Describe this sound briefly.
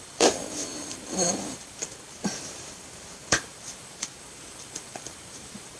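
Sharp clicks and slaps of a signer's hands striking each other and her fingers snapping as she signs.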